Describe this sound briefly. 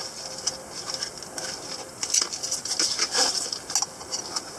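Handling noise of a black nylon knife pouch being opened.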